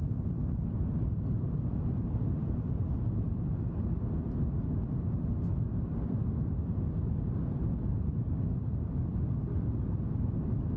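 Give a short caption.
Interior cabin noise of an N700 series Shinkansen running on the line: a steady, even low rumble of wheels, track and air, with no change in level.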